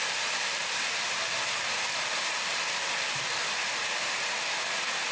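Julienned potatoes frying in hot oil in a kadai, a steady, even sizzle.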